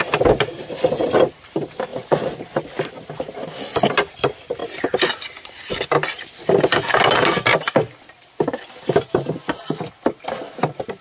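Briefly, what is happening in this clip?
Irregular knocks, scrapes and creaks of bamboo being handled and worked, in short uneven bursts with gaps between them.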